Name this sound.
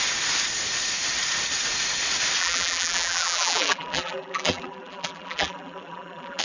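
arc welding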